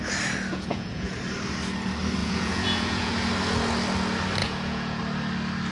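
Steady low hum of a motor vehicle engine running nearby, swelling a little and then easing off. One sharp tap about four and a half seconds in.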